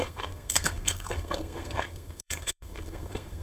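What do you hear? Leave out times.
Close-miked chewing of crispy breaded fried food, with many irregular crunches.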